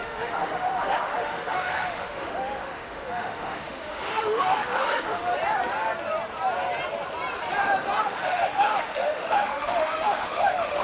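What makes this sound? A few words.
crowd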